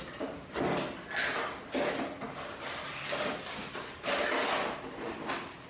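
Cardboard box being opened and handled, its flaps and inner packaging scraping and rustling in several short bursts, with a sharp tap at the start.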